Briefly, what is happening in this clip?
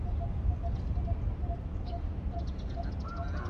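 Steady low rumble of outdoor background noise.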